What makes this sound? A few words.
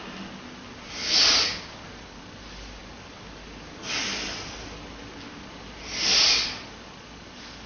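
breathing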